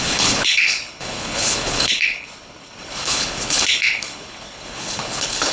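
Dog-training clicker clicking four times, at roughly one-and-a-half-second intervals.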